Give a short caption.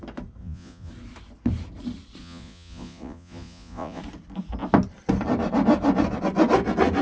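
A hand roller rubbing and pressing foil-faced butyl sound-deadening mat onto a car door's inner sheet-metal panel, in rasping strokes with short pauses.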